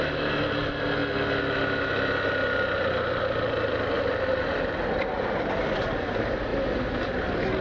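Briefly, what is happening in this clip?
Yamaha Factor 150 single-cylinder motorcycle engine running on the move, with wind rush.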